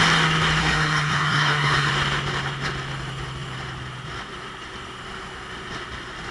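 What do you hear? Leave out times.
Motorcycle engine running while riding, with wind noise rushing over the microphone.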